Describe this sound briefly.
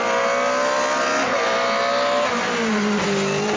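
A Lada 2107 rally car's engine revving hard, its pitch repeatedly holding high, dipping and climbing back as the driver shifts and lifts.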